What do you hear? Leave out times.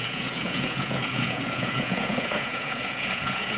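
Battery-powered TrackMaster Toby toy train running along plastic track, its small motor giving a steady whir.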